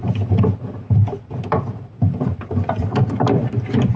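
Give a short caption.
Irregular clicks, knocks and rubbing of plastic and rubber as an LED headlight bulb and its rubber dust seal are worked into the back of a 2009 Subaru Forester's headlight housing, the bulb being twisted and pushed to lock it into the socket.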